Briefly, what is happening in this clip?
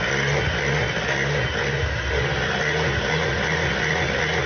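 Electric hand mixer running steadily, its beaters whisking cake batter in a glass bowl.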